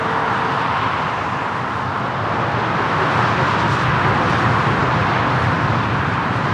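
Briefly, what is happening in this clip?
Jet airliner engines running, a steady rushing drone with a low hum that swells and eases slowly.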